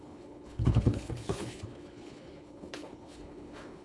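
Soft handling knocks and rustling about a second in, then a single sharp click near three seconds, over a faint steady hum.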